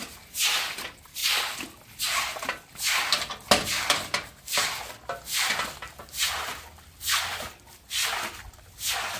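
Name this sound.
broom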